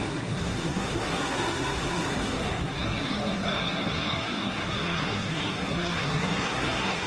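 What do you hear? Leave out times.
An airliner's turbine engines running loud.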